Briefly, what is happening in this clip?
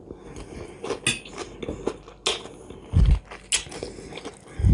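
Close-miked eating: chewing and crunching of cucumber-and-tomato salad and smoked fish, with a few sharp clicks of a metal fork against a china dish.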